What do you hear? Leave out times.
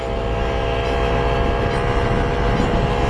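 Snowmobile engine running steadily while towing a snowboarder on a strap, with wind rumbling on the action camera's microphone.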